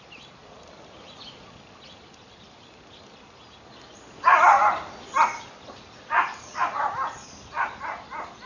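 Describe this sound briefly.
An animal calling.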